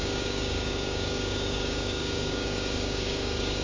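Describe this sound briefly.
Hypertherm 65 plasma cutter on a CNC table cutting steel sheet: a steady loud hiss of the arc and air, with a faint high whine that slowly wavers in pitch over a steady machine hum.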